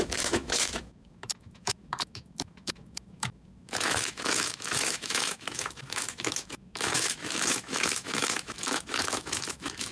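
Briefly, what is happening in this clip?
Hands squeezing and kneading slime, making quick sticky pops and clicks.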